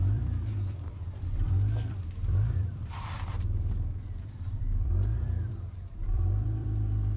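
Toyota 80 Series Land Cruiser's petrol 1FZ-FE straight-six engine revving in repeated surges under load off-road, swelling and easing about every second and a half. A brief hissing rush comes about three seconds in.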